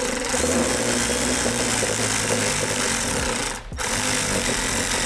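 Milwaukee cordless electric ratchet running, winding the handbrake adjuster mechanism into the piston of a Mazda MX-5 rear brake caliper. It stops briefly about four seconds in, then runs again.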